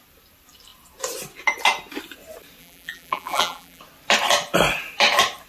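Metal tongs clinking and scraping against a ceramic plate as food is picked up: a few scattered clinks, then a quicker run of sharp clinks about three seconds in.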